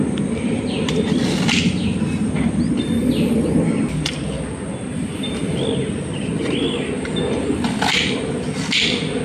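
Outdoor rural background with faint bird chirps over a steady low rumble, broken by three sharp snaps or knocks: one about one and a half seconds in and two louder ones close together near the end.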